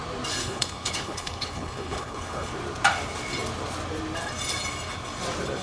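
Steady hum and hiss at a blacksmith's forge, with light metallic clinks as steel pieces and tools are handled in the fire; one sharper clink about two and a half seconds in.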